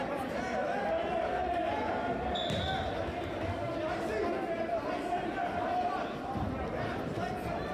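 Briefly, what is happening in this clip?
Many voices talking and shouting in a large echoing gymnasium, with scattered thuds.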